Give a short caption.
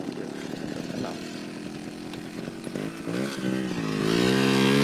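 Trial motorcycle engine revving in repeated rising and falling bursts.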